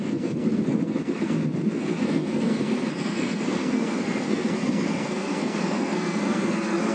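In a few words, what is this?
rainstorm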